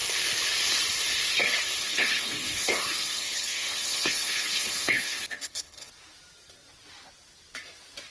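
Raw meat sizzling loudly in a large wok while a metal spatula stirs it, scraping and clanking against the pan about five times. About five seconds in, the sizzle cuts off abruptly, leaving only faint background and a couple of small clicks.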